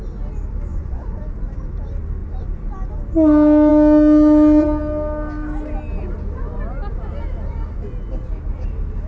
Sètubal, boarding
from Sètubal to Troia, boarding and start